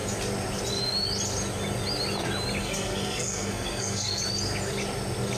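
Several small birds chirping and whistling: quick high chirps and a few longer rising whistles, over a steady low hum.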